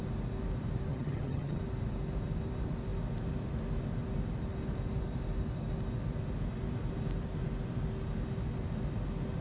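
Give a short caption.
Cabin noise of an Airbus A320-family airliner descending: the steady roar of the jet engines and airflow over the fuselage, with a steady hum of constant pitch running through it.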